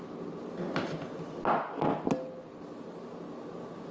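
A few sharp knocks of kitchen things set down on a counter: a light one about a second in, two loud ones close together a little after halfway, and a softer last one that leaves a short ring.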